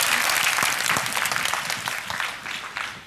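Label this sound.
applause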